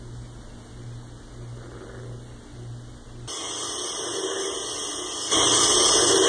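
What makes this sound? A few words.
hiss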